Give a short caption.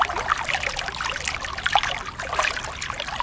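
River water flowing steadily, with a dense patter of small splashes.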